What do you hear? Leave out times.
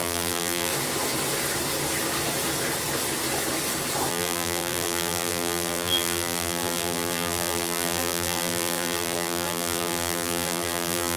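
Bathtub tap running steadily, filling the bath with water.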